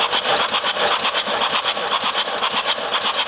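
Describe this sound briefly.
A 4.2-litre diesel in a Ford 5000 tractor being turned over on its starter for a compression test.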